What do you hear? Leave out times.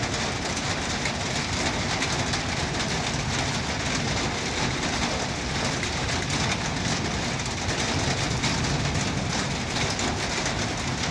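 Steady rain pattering on surfaces, a dense even hiss with fine drop ticks, over a low rumble from a passenger train rolling past.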